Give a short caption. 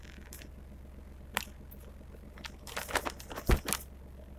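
A plastic zip-top bag of tapioca starch crinkling as it is handled: a few faint clicks.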